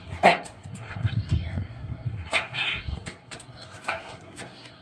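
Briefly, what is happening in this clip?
A pet dog giving a few short barks and whines in prey-drive excitement at small birds in a cage.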